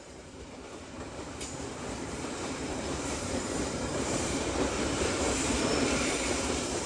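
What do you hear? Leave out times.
Babaranjang coal train's open hopper wagons rolling past on a curve: wheels squealing against the rail over steady wheel clatter.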